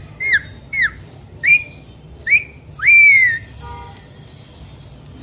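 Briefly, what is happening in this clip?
Alexandrine parakeet whistling.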